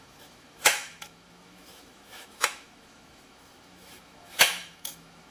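Kitchen knife slicing through raw peeled potatoes into rounds and striking the cutting surface: three sharp knocks about two seconds apart, two of them followed by a lighter tap.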